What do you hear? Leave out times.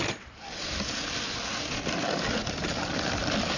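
Snowcaster wheeled snow pusher's plastic blade scraping snow across a concrete driveway in long pushes, with short pauses between them. A few sharp knocks stand out.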